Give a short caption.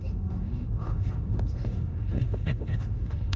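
Steady low rumble of a car driving, heard from inside the cabin, with quiet voices talking over it.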